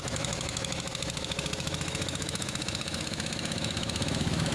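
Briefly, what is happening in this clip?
Mahindra Yuvraj 215 tractor's single-cylinder diesel engine running with a rapid, steady knocking beat.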